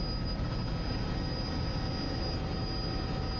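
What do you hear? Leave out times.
Helicopter cabin noise in flight: the engine and rotor drone loud and steady, with a constant high-pitched whine over it.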